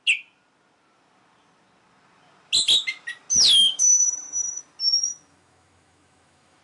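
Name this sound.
thrush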